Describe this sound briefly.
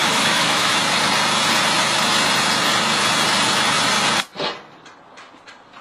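Manhole ring-cutting machine running, its spinning toothed wheel milling the asphalt in a circle around a manhole cover.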